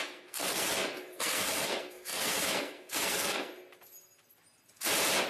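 An M249 SAW belt-fed 5.56 mm light machine gun firing controlled short bursts of about 4 to 5 rounds each, indoors. There are six bursts, each about half a second long and spaced just under a second apart, with a longer pause before the last. Each burst rings on in the range's echo.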